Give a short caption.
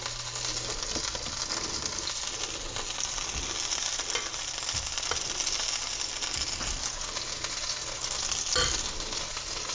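Oil sizzling and crackling steadily around breaded potato patties shallow-frying in a stainless steel skillet.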